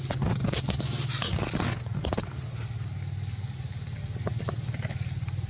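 An engine running steadily, a low even hum, with a stretch of dry crackling and rustling clicks over the first two and a half seconds that thins out after that.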